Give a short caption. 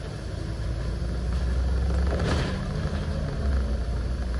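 Scania N94UD double-decker bus engine running under way, a deep drone that swells louder and eases off several times. A few sharp knocks or rattles sound over it.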